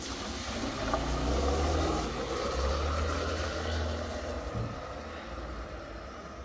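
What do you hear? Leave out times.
Motor scooter pulling away through a flooded lane: the small engine running, with water sprayed up by the tyres.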